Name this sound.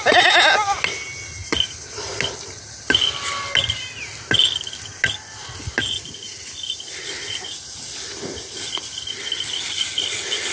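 goat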